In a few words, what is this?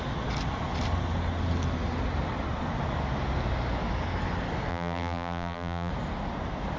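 streetcar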